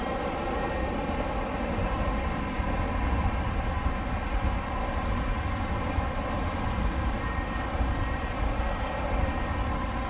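Steady rush of airflow buffeting the microphone of a camera mounted on a hang glider's wing in flight, a deep rumble that swells and eases a little.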